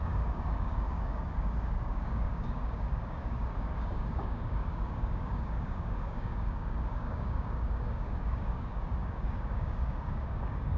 Brussels Heysel, Place de Belgique, under the flag